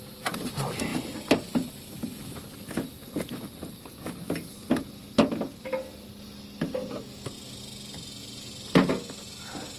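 Irregular knocks, taps and scuffs of a rubber fuel hose being pulled and worked along a truck's frame by hand, with a few louder knocks spread through.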